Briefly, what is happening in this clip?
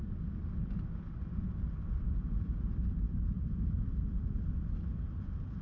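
Storm wind buffeting the microphone: a loud, steady low rumble that wavers throughout, with a fainter hiss above it.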